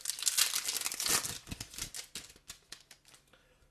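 Foil wrapper of a hockey card pack crinkling as the pack is opened and the cards are pulled out. It is dense for about the first two seconds, then thins to a few faint crackles.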